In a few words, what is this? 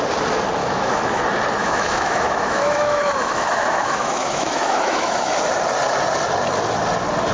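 skateboard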